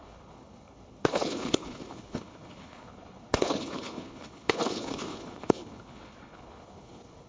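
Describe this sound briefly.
12-shot aerial firework cake firing.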